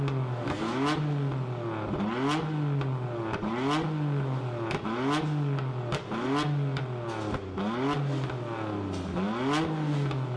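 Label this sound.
car engine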